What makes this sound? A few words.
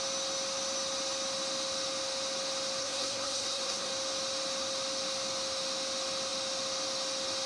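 ducted fan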